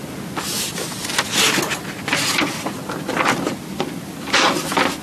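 Folded paper sheets rustling as they are handled and opened by hand, in several short irregular bursts.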